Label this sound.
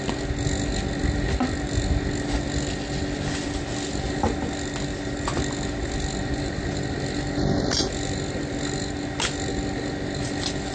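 knocks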